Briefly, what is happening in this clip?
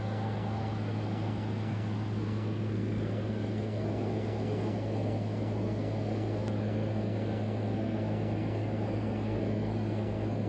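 Cabin sound of a small high-wing plane in flight: the steady drone of its piston engine and propeller, with a strong low hum and a few steady higher tones above it.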